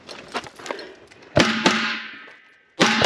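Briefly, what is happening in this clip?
Gunshots during a multigun stage.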